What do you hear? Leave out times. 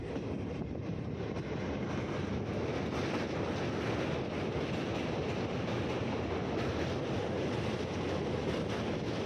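Passenger train running at speed, heard from a carriage window: a steady rumble of wheels on rails with rapid clickety-clack from the rail joints.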